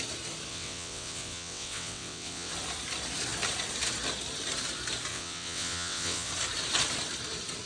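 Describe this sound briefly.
TYCO HO-scale slot cars running on the track: a steady hissing whir that swells and fades a little as the cars go round, with an occasional click.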